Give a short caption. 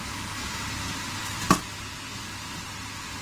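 Shrimp and herbs sizzling as they stir-fry in a wok, over a steady low hum, with two sharp knocks of a utensil against the pan.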